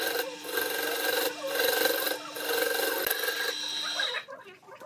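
Sandpaper held by hand against a segmented wooden vase spinning on a wood lathe: a dense rasping that swells and eases about once a second over the lathe motor's steady hum. The sanding stops about four seconds in.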